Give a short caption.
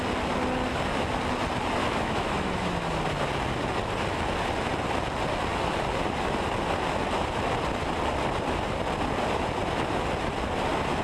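Heavy wind rush and road noise on a camera mounted on the outside of a moving car at speed.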